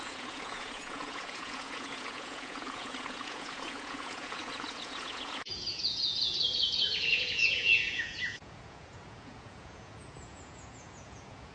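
Small waterfall splashing down rocks into a pool, a steady rush of water. About five and a half seconds in it stops abruptly, and a bird sings loudly for about three seconds, a quick series of notes stepping down in pitch. After that there is only faint forest background with a few thin, high bird notes.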